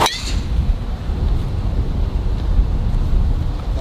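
A golf driver striking a ball off the tee: one sharp, ringing crack about a quarter second in. After it comes a steady low rumble of wind on the microphone.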